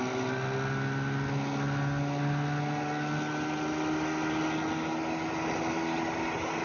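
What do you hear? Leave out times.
1967 Evinrude Fastwin 18 hp two-cylinder two-stroke outboard motor opening up under throttle in forward gear.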